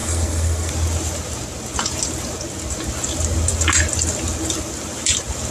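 Dumpling strips dropped one at a time into boiling chicken broth: faint plops and splashes, three in all, the clearest about three and a half and five seconds in, over a low steady hum.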